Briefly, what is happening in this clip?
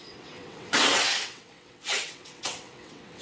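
Corrugated cardboard sheets scraping and rustling as they are folded and pressed flat on a tiled floor, in about a dozen short rasping bursts at uneven intervals.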